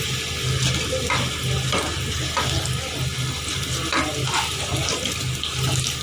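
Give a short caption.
Hot mustard oil sizzling in a kadai of fried potatoes, with clicks and scrapes of a wooden spatula as the pieces are lifted out onto a steel plate.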